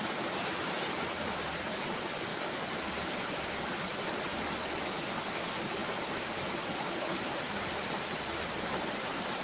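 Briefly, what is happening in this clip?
Steady rushing of flowing river water with a continuous high-pitched insect drone over it.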